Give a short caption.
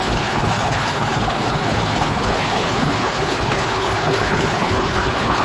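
HO scale model freight train rolling along the track: a steady rattle of wagon wheels on the rails, dotted with small clicks, over a low hum.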